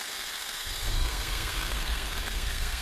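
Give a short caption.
18V battery-powered mini chainsaw (Makita battery-compatible) running and sawing through a small log.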